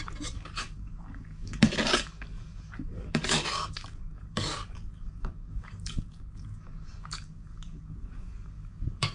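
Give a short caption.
Close-up chewing and crunching of food, with scattered mouth smacks and a metal spoon clinking and scraping on a steel plate.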